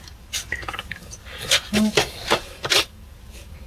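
Card stock and a plastic paper trimmer being handled and set down: a few light clicks and taps, the sharpest about three seconds in.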